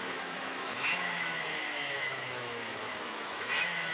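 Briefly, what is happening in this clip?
Racing kart engines revving.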